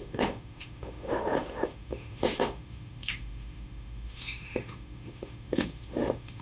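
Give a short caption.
A person chewing a mouthful of Mexican rice close to the microphone, with scattered sharp clicks.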